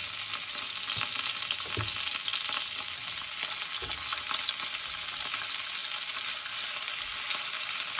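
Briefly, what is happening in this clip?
Chicken pieces frying in oil in a nonstick pan, a loud steady sizzle.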